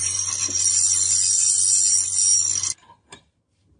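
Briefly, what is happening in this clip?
Bench grinder grinding a flat steel bar: a steady hiss of steel on the abrasive wheel over the motor's hum.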